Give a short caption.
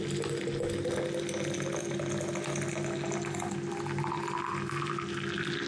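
Boiling water poured in a steady stream from an electric kettle into a thermos flask. The pitch of the filling rises as the flask fills up.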